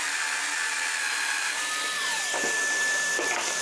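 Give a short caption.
Festool Domino XL joiner running with a steady whine, plunging into wooden rails again and again, its pitch sagging under load with each cut.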